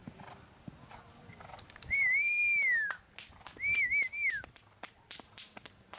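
Two loud, wavering whistles from a person close to the microphone, each ending on a falling note. They are followed by a few seconds of quick, sharp hand claps, cheering a finished round.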